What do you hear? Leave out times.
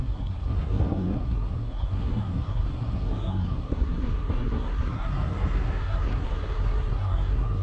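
A car's engine and tyre noise as it drives, a steady low rumble with a few soft knocks from bumps in the road.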